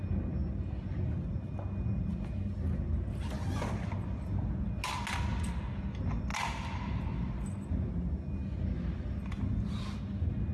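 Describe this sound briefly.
Steady low background rumble, with handling noises over it as cables and a screwdriver are worked at the back of a laser welding machine.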